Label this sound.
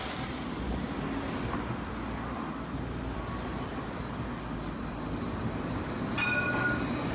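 tram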